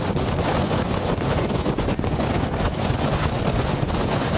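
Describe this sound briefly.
Wind buffeting the microphone: a loud, steady, rough rushing noise with no bell tones or strikes.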